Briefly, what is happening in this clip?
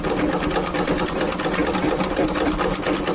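Vintage sewing machine running at a fast, even stitching rhythm, a rapid steady clatter of needle and mechanism.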